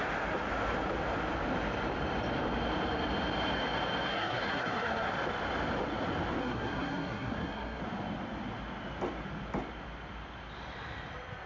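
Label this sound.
train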